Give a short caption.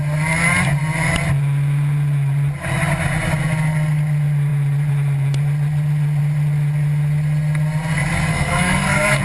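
Racing kart's two-stroke engine heard onboard at speed, its pitch falling as the driver lifts for corners and climbing again as he accelerates out. It stays high and steady for long stretches on the straights.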